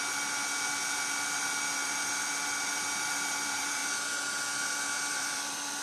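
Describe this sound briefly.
Handheld craft heat tool (embossing heat gun) running steadily.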